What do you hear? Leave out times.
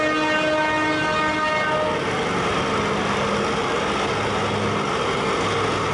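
A classic pulling tractor's engine runs hard under load through a pull, its note shifting and wavering as it goes.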